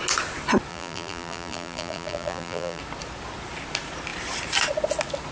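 Male budgerigar softly cooing to plastic maraca toys, the quiet murmuring call a budgie makes when feeding a mate or chicks, here directed at the toys. A few faint taps of its beak on the plastic.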